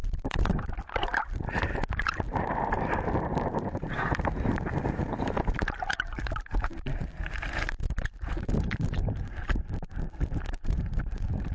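Muffled underwater noise picked up by a submerged camera: a dense low rumble of moving water with frequent short knocks and clicks.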